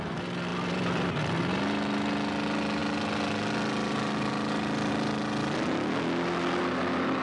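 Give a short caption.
Drag-racing cars launching off the line, their engines rising in pitch and dropping back at each of several gear changes as they run down the strip.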